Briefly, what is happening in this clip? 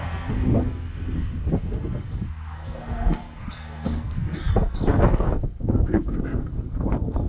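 Footsteps of someone walking over dirt and onto concrete, mixed with wind rumbling on the microphone.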